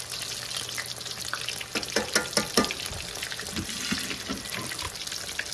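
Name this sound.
frying oil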